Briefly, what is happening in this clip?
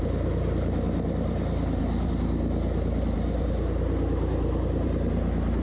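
A sportfishing boat's engine running steadily under way, a constant low drone with wind and water hiss over it.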